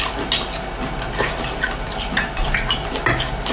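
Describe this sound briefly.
Eating at a table: scattered short clicks and taps of chopsticks against porcelain bowls and plates, mixed with the chewing and mouth sounds of people eating, over a faint steady hum.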